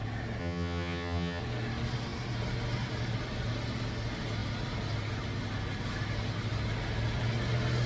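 Pickup truck engine running at low speed, heard from inside the cab: a steady low hum that grows slightly louder near the end.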